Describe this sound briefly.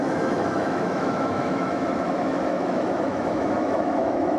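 Greater Anglia Mark 3 coaches running past at speed, steel wheels rumbling and clattering on the rails.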